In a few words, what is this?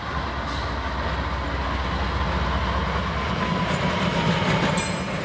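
freight train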